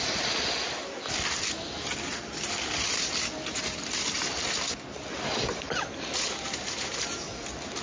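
Aluminium foil crinkling and rustling as a foil packet is torn open and peeled back, in irregular crackly bursts, with one sharp click about five and a half seconds in.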